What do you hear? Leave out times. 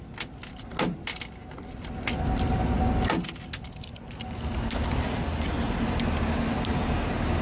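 Chevrolet Silverado pickup's engine idling steadily, with clicks and knocks from handling.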